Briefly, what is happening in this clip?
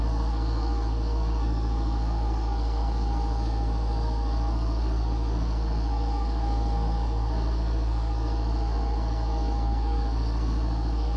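Diesel engine driving an old Heuss short T-bar ski lift, running steadily at constant speed with a low drone and a steady whine.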